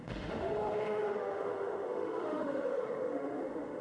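A ball strikes hard about a third of a second in. A loud, continuous pitched sound follows, its pitch shifting and sliding downward, echoing in a large hall.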